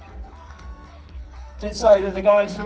Mascot race ... part of a ProAm T20 Cricket final ... some small family involvement ... open lavalier mics clipped to base ball cap ...
20 August 2017, 17:30